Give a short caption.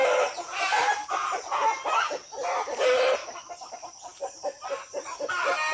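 Chickens clucking.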